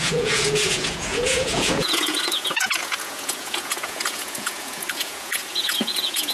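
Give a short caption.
Birds calling.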